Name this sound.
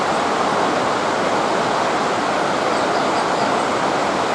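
birds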